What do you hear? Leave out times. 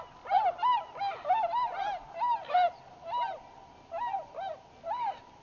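A flock of swans calling on the water.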